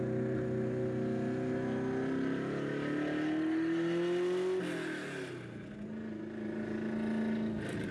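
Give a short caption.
Toyota Corolla KE35's four-cylinder engine and exhaust, heard loud from inside the cabin while driving.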